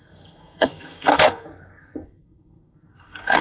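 Several sharp knocks and clatters of kitchen items being handled at a sink, the loudest about one and a half seconds in. The last knock, near the end, comes as a white plastic colander is moved.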